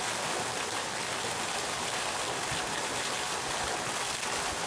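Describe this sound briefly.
Ornamental pond fountain: a vertical water jet falling back onto the pond surface with a steady splashing.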